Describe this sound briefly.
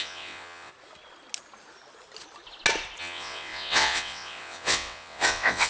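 Wood being cut and split by hand: two runs of quick rasping strokes like a small saw or blade.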